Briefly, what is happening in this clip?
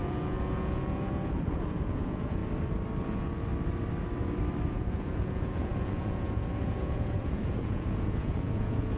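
1968 Corvette race car's V8 engine at racing speed, heard from the cockpit, over steady wind rush. The revs climb repeatedly and fall back at gear changes and lifts.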